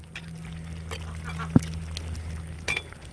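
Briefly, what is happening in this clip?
A steel spoon stirring fish curry in a clay pot, scraping and clinking against the pot several times, over a steady low hum.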